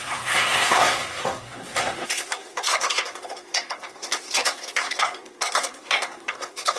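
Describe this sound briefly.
Metal clinking, tapping and scraping as a stainless steel double burner is worked into place in a barbecue's sheet-metal firebox.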